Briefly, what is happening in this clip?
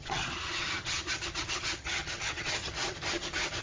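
Sponge scrubbing the inside of a colander.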